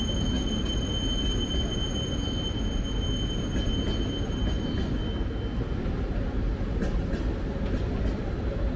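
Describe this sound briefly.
A passenger train of SBB coaches rolling slowly along the platform.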